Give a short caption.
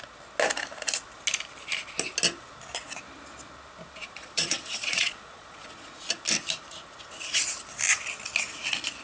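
Hard plastic and rubber parts of a rugged two-piece phone case being handled and fitted together.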